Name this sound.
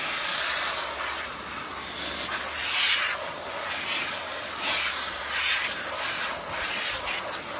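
scrubbing brush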